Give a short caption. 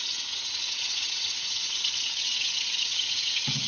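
Onion paste frying in hot oil in a steel karahi: a steady crackling sizzle.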